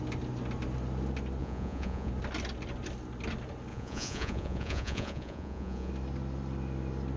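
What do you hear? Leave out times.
CAT 304 mini excavator's diesel engine running steadily while the machine works dirt.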